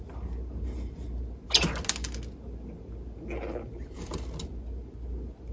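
Cat's paws rattling and scraping against the wire bars of a pet cage in two short bursts, about one and a half seconds in and again about three and a half seconds in, over a faint low hum.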